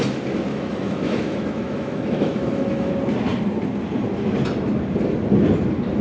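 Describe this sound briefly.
Diesel local train running, heard from inside the passenger car: a steady rumble with the clickety-clack of the wheels over rail joints, and a faint thin wheel squeal through the first two thirds.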